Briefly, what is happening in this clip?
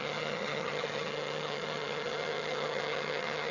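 Residential snowmaking fan gun running steadily: a constant fan drone with several steady hum tones under the hiss of water spray blown out in a plume.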